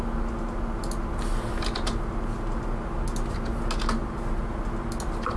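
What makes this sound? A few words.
computer keyboard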